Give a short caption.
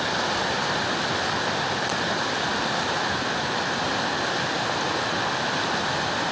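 Steady rush of a fast, shallow mountain river running over stones.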